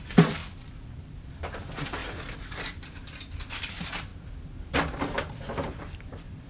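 Handling noise from unpacking a takeaway meal: a brown paper bag rustling and aluminium-foil parcels crinkling as they are picked up and set down. A single sharp knock comes under half a second in.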